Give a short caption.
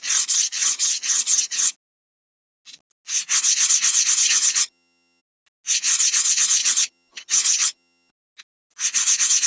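Glass magnifier lens edge being ground on a wet diamond hone, beveling the edge.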